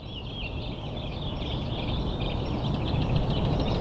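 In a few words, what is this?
birds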